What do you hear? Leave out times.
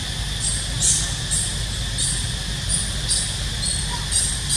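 Forest ambience: a steady high insect drone, with many short, high chirps scattered throughout.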